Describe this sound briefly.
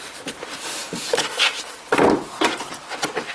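Books being handled on a wooden shelf: light taps against the spines.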